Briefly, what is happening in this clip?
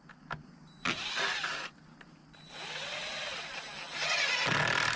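A few sharp hammer knocks on timber.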